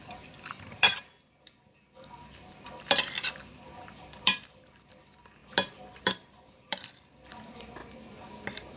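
Metal spoon and fork clinking and scraping against a plate while food is scooped up: about seven sharp clinks, the loudest about a second in, with a quick run of scrapes around three seconds in.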